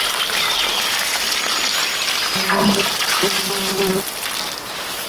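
Water pouring from a metal watering can onto soil, a steady hiss that fades out about four and a half seconds in. A fly buzzes briefly around the middle.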